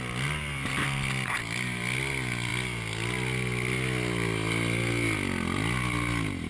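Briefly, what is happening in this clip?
Enduro motorcycle engine revving up and down as the bike climbs a steep rocky slope, the pitch wavering with each throttle change.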